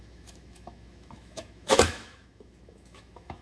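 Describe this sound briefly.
A serrated kitchen knife cutting green bell peppers on a plastic cutting board: short, scattered scraping cuts and light clicks.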